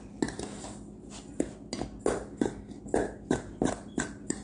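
Clumpy flour, sugar and egg mixture being worked in a metal mixing bowl: irregular sharp knocks and scrapes against the bowl, about two to three a second.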